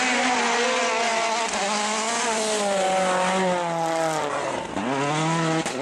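World Rally Car engine revving hard through a snowy corner, its pitch swinging up and down with the throttle. About five seconds in, the pitch drops sharply and then climbs again as it accelerates away.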